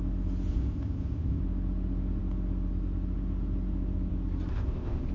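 Excavator's diesel engine running steadily at a constant speed with a low rumble, the machine holding its load without revving.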